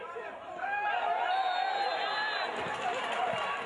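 Several men shouting at once, their voices overlapping, louder from about a second in.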